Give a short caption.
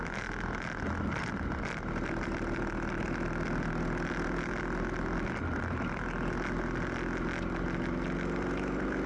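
Motorcycle engine running at road speed, its revs climbing slowly and dropping back several times, with steady road and wind noise underneath.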